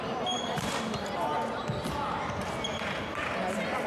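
Badminton rally on a wooden gym court: sharp racket strikes on the shuttlecock, the loudest about a second in and lighter ones near the end, with brief squeaks of shoes on the floor, echoing in a large hall.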